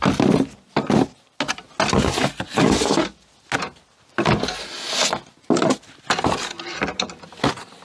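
A shovel digging packed snow out of a clogged tractor-mounted snowblower: about a dozen irregular knocks and scrapes as the blade strikes the snow and the blower's metal housing, the loudest near the end.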